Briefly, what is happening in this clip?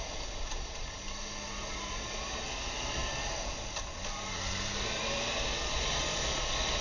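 Motorcycle engine running while riding, its pitch rising and falling several times with the throttle, under heavy wind buffeting on the microphone.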